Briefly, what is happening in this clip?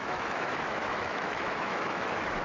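Audience applause, growing steadily louder.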